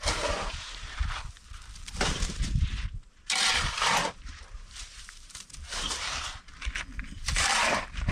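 Steel shovel scraping into a heap of sand and gravel and tipping the load into a wheelbarrow. Each stroke is a gritty scrape and pour, a few seconds apart, four main times.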